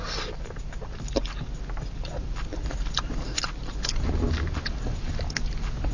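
Close-miked eating sounds: biting into and chewing a soup dumpling, with irregular wet mouth clicks and smacks.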